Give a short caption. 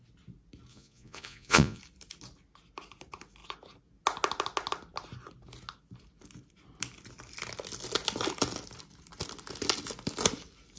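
Clear plastic shrink-wrap being torn and peeled off a cardboard Apple Watch box, crinkling and crackling in irregular bursts, with a few sharp clicks.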